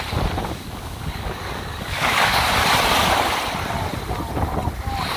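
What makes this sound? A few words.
waves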